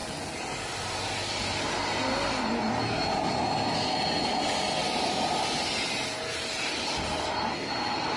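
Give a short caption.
Deerma handheld vacuum cleaner running steadily, its motor's faint high whine over the rush of sucked air as the narrow nozzle is worked along a sliding-door track.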